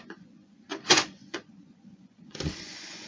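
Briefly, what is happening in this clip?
Plastic clicks and knocks from a Pantum P2516 laser printer's casing as its top cover is shut and the printer is handled.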